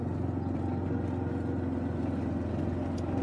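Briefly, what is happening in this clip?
Motor vehicle engine running steadily, a dense even hum with no change in speed.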